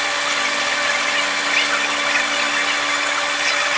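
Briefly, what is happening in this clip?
Airbus A330-200's jet engines whining steadily at taxi, heard from inside the passenger cabin: several held tones over a hiss, with a faint slow wavering in pitch.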